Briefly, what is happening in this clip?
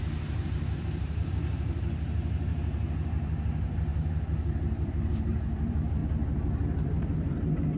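A 2003 Dodge Ram 1500's 5.9-litre V8 idling steadily.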